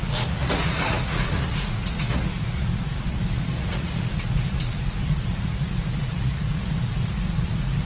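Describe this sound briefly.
Steady low background hum.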